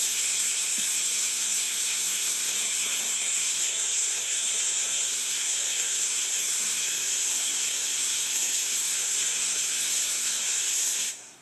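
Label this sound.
hiss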